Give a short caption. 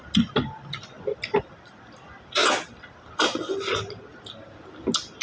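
Close-up sucking and slurping as cooked freshwater snails (bisukol) are sucked out of their shells by mouth.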